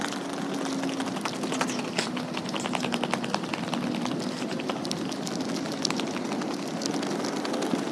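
Jogging footsteps on a track with the rubbing and tapping of a hand-held phone, heard as many irregular sharp clicks and taps over a steady outdoor hiss. A faint low steady hum runs underneath.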